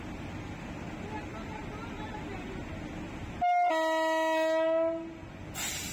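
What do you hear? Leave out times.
Electric locomotive sounding its horn: a blast at a higher pitch.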